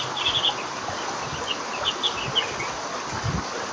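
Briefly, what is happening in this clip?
Small birds chirping in short bursts of two to four quick high notes, repeated throughout.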